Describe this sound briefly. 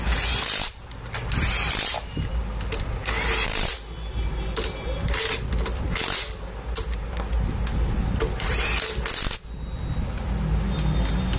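Cordless impact driver run in many short bursts, driving in and tightening the bolts of a Honda Activa scooter's CVT cover, over a steady low hum.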